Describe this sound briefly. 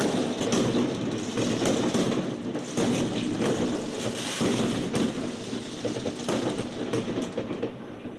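Aerial fireworks exploding in a rapid, continuous barrage of bangs and crackles.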